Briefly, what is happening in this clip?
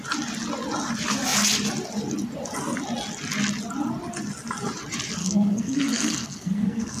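A bare hand kneading a wet mixture of boiled noodles, gram flour, beaten egg and chopped onion in a steel bowl.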